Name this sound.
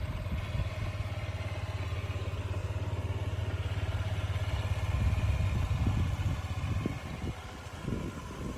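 scooter engine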